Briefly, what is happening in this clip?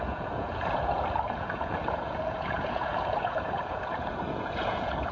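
Humpback whales' calls from an underwater recording, played through a small loudspeaker: a few short rising whoops.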